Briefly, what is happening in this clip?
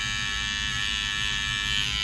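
Electric hair clippers buzzing steadily as they cut along the side of a head.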